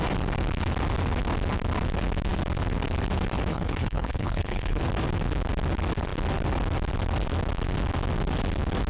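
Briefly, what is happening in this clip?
Live rock band with drums, bass guitar, electric guitar and a singer, recorded so loud on a small camera's microphone that the sound is overloaded and distorted into a dense, bass-heavy roar.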